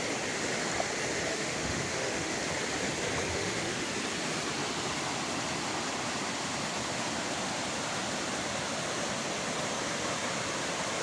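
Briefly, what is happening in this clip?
Water rushing over rocks in a shallow mountain stream: a steady, even rush.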